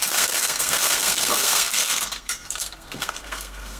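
Thin clear plastic wrapping crinkling and rustling as a towel is pulled out of it, in several bursts over the first two seconds, then a few lighter rustles.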